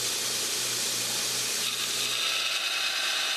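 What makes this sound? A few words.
belt grinder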